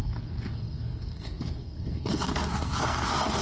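Gritty scraping of a trowel working dry concrete mix in a plastic mixing tub, starting a little over halfway in.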